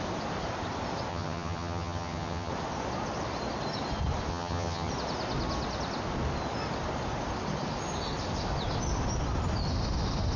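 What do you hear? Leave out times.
Steady outdoor noise like wind.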